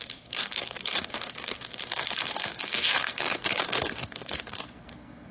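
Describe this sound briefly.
Foil wrapper of an Upper Deck hockey card pack being torn open and crinkled by hand.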